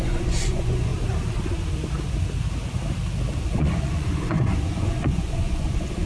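Road noise inside a moving car's cabin: a steady low rumble of tyres and engine on a snow-covered road. A few sharp knocks stand out, one near the start and three close together about three and a half to five and a half seconds in.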